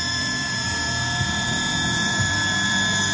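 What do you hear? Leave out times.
Yamaha F300 power tilt-and-trim unit's electric motor and hydraulic pump running with a steady whine as the tilt ram extends to full tilt, showing the unit works.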